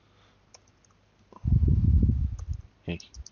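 Typing on a computer keyboard: scattered light key clicks, with a stretch of dull low thumping about one and a half seconds in.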